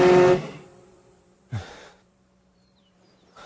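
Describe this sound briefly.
Heavy truck engines running loud, their note rising and falling.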